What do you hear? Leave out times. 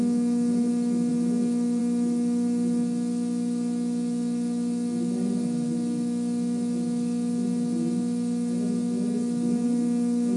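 Steady electrical mains hum: a low buzz made of several steady tones that holds at one level throughout.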